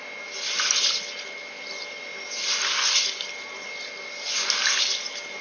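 A hand swishing and rubbing soaked finger millet grains in a glass bowl of water, washing them: three watery swirls about two seconds apart.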